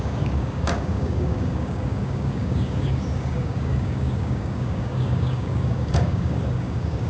Rue de lArmide, La Rochelle, France - P@ysage Sonore - Landscape - La Rochelle COVID Flight of semi distant bells 9h
Bus, cars, pedestrians and at 4 ' > 9 o'clock, and flight of bells
4 x DPA 4022 dans 2 x CINELA COSI & rycote ORTF . Mix 2000 AETA . edirol R4pro